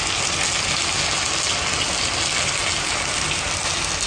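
Fish curry with fried fish and potatoes sizzling steadily in a frying pan, with fine crackling, just after the heat has been turned off.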